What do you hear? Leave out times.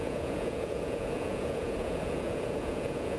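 Steady drone of a KC-135 tanker in flight, heard inside the boom operator's pod, with a constant low hum under a hiss.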